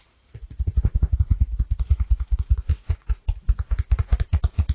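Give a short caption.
Close-miked ASMR scratching and brushing on the microphone.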